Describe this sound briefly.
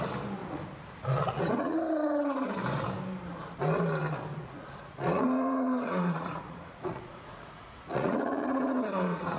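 A male lion roaring, a series of about seven roars that each swell and fall in pitch; the first three are long, the later ones shorter and more spaced out.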